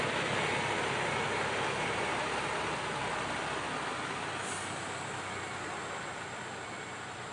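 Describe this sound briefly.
Volvo FH16 tipper truck's diesel engine running at low revs while it reverses slowly on gravel.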